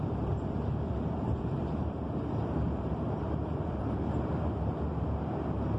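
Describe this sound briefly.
Inside a city transit bus on the move: steady engine and road rumble.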